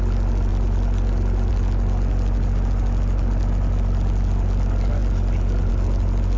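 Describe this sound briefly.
Robinson R22 Beta II helicopter's four-cylinder Lycoming O-360 piston engine running steadily, with the main rotor turning overhead, heard from inside the open cabin. The sound is loud and even.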